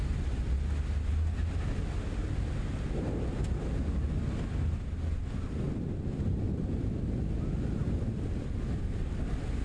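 Strong wind and heavy rain of a severe thunderstorm: a steady rushing noise with wind buffeting the microphone in a low rumble.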